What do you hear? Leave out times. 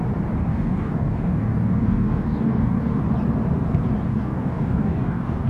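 Steady low outdoor background noise, with faint short high chirps now and then.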